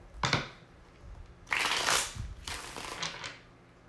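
A deck of tarot cards shuffled by hand: a short sharp riffle about half a second in, then a longer, louder shuffle around two seconds in, followed by a few shorter rustles.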